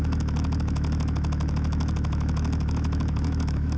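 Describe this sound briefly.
Snowmobile engine idling steadily while stopped, close to the microphone.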